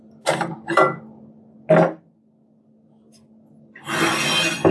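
Metal parts of a small end-suction centrifugal pump being handled: light knocks, a sharp clunk about two seconds in, then a grating scrape of about a second near the end.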